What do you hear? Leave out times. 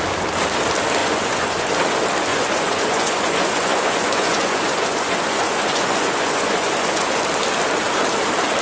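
Steady rain falling, an even, dense patter of many small drops that holds constant throughout.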